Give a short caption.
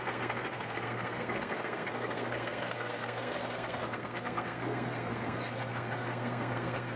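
Heavy diesel construction machinery running steadily.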